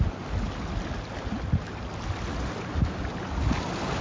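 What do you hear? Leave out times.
Wind buffeting the microphone in irregular low thumps, over a steady wash of small waves breaking on the rocks below the seawall.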